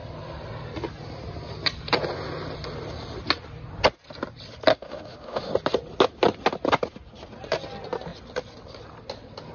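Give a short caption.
Skateboard wheels rolling over concrete, with many sharp clacks of the board's tail popping and the deck and wheels slapping down on landings.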